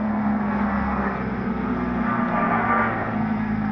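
Electric motor and propeller of a Skyhunter FPV model plane in flight: a steady hum under a rush of air noise.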